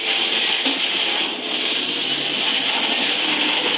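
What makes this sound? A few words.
leaf blower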